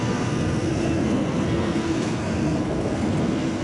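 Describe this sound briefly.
Double-stack intermodal container well cars of a CSX freight train rolling past, steel wheels clicking over the rail joints.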